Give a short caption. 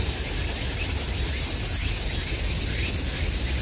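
Steady high-pitched drone of insects.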